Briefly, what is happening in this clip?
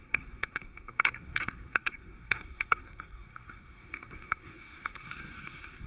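Snowboard sliding down a groomed slope: a steady low rumble of the board running over the snow, broken by many sharp, irregular clicks and ticks through most of the run.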